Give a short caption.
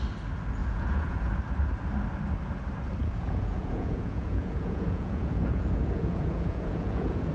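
Field-recording soundscape.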